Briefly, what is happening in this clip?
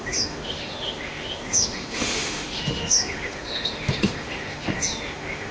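Small birds chirping and twittering in short scattered calls over a steady background hiss, with two brief soft rushes of noise.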